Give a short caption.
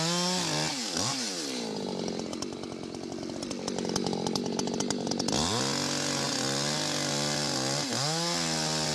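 Echo chainsaw with a modified muffler bucking maple logs. The engine note sags under load in the cut and climbs back up as it revs free between cuts, several times over.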